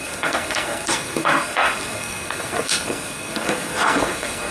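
Light clicks and rustles of multimeter test leads being handled on a table top: a quick run of small taps, one sharper click about three seconds in, and a brief rustle near the end.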